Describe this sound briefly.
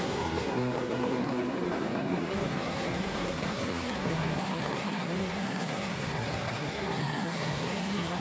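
Quarter midget race cars' small single-cylinder engines buzzing on a dirt oval, several pitches drifting up and down as the cars speed up and slow.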